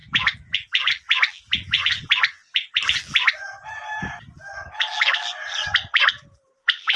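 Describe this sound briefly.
Common quail calling: a quick series of short, sharp, high notes, repeated in runs.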